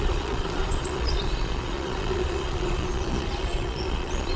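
Wind rushing over a handlebar-mounted camera and tyre rumble from a bike riding along a road, with a steady hum underneath and a few short, high chirps of small birds.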